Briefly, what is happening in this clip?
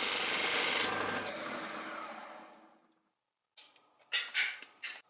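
Metal lathe cutting a spinning metal disc with a carbide insert tool.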